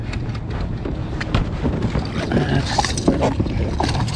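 A small bass is reeled in and lifted aboard a plastic pedal kayak: scattered knocks, clicks and splashy handling noises over wind on the microphone.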